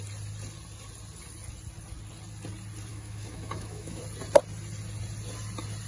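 Wooden spoon stirring and scraping spiced onion-tomato masala as it fries in oil in an aluminium pressure cooker, with a soft sizzle. A few light taps, and one sharp knock about four and a half seconds in.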